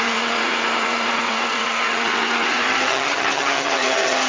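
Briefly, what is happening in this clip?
3.8-litre V6 Mustang drag car doing a burnout.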